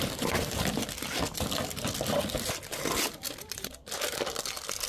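Aluminium foil wrapper crinkling and tearing as a chocolate bar is unwrapped by hand, an irregular run of small crackles with a brief lull near the end.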